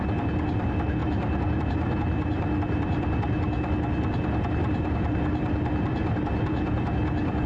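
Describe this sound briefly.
Twin marine diesel main engines of a ro-ro ferry running at half ahead, heard inside the engine room: a loud, unbroken drone with a steady hum and a faint high whine.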